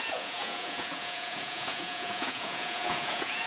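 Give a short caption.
Automatic four-head motor oil filling machine running: a steady hiss with a thin steady whine through most of it, and frequent sharp machine clicks and clacks as jugs move along the conveyor.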